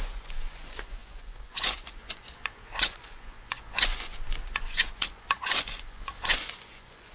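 Steel knife scraped hard along a ferro rod, throwing sparks onto wood shavings to light a fire. It gives a quick run of about ten harsh scrapes, starting about one and a half seconds in.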